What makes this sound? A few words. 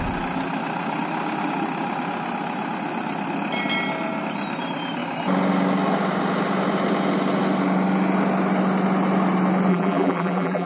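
backhoe loader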